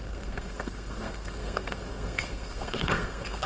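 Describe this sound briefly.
Small knife prying a circuit board out of a plastic radio-transmitter module case, giving faint scattered clicks and light scrapes as the board is levered free.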